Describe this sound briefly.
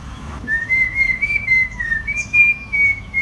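A run of clear whistled notes, each short and slightly bending in pitch.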